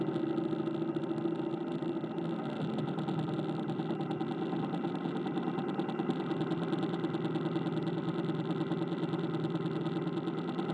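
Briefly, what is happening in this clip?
Motorcycle engine running steadily, heard from on the bike, with a constant hum that barely changes in pitch or level.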